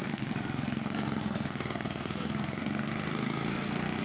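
Motorcycle engine idling steadily, with an even, fast chug.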